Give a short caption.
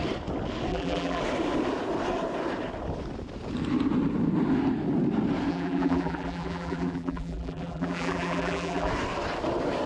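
Wind buffeting the microphone during a fast downhill run.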